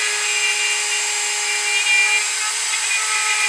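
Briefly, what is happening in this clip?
CNC router spindle whining steadily as a 1/4-inch flat end mill cuts the profile through 3/4-inch bamboo plywood, with small rises and falls in the cutting noise.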